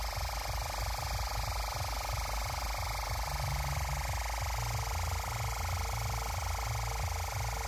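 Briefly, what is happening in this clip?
A huge outdoor DJ sound system (Devil Audio) playing a deep, pounding bass beat at full volume. The bass hits repeat without pause, and the recording is overloaded and distorted.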